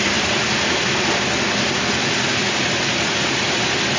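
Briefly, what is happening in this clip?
1963 Frigidaire Custom Imperial top-load washer spinning its basket.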